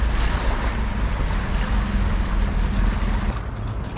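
Wind rumbling on the microphone at the water's edge, with a faint steady drone for a couple of seconds in the middle; about three and a half seconds in the sound changes and the hiss above the rumble drops away.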